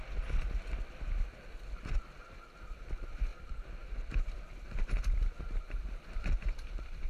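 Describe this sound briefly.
Mountain bike descending a rough dirt track: wind buffeting the camera microphone as a steady low rumble, with tyres running over loose dirt and frequent short knocks and rattles as the bike hits bumps.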